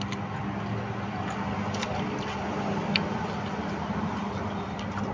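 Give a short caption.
A steady low mechanical hum, like a motor or engine running, with a few faint soft clicks of fingers picking at fried salted fish and rice on a paper-lined plate.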